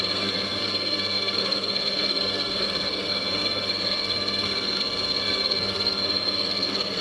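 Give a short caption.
Bench milling machine's motor and spindle running with a steady high whine.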